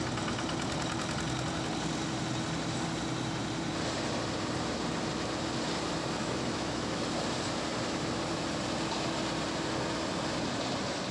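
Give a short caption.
Diesel engines running.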